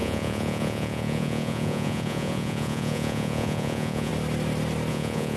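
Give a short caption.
Small engine of a rice harvester running steadily, with no break throughout.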